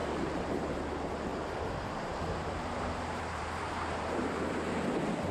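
Rushing water of shallow river rapids, a steady wash and splash around an inflatable kayak as it runs down the riffle.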